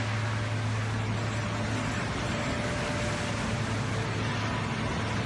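PE film recycling and washing line running: a steady low hum under a dense, even rushing noise.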